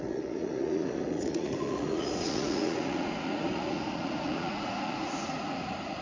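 Sydney Trains Waratah double-deck electric train running into the platform, its wheels rumbling on the rails. High squealing and whining tones join about two seconds in.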